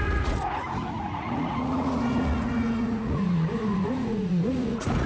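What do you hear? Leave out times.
Car engine revving hard.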